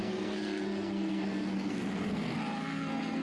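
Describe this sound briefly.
Several pickup race-truck engines running hard around a dirt oval, a continuous loud din whose pitch rises and falls as the trucks pass and lap.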